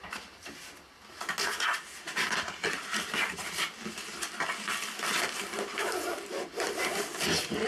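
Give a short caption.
Cardboard box being handled and opened.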